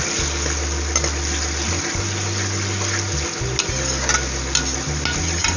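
Sliced onions sizzling in hot oil in a pot, stirred with a spatula that clicks and scrapes against the pan several times.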